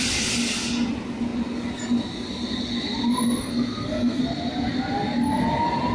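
London Underground S Stock train pulling away: a short burst of air hiss at the start, then the traction motors' whine rising steadily in pitch as the train accelerates, over a steady hum.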